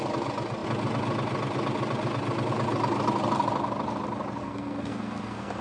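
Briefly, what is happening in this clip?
Scania truck's diesel engine idling, a steady low hum.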